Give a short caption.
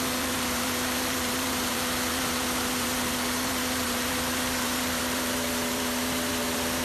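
V-6 aircraft engine for a Long-EZ, on a test stand turning a propeller, running at full power with a steady, even pitch.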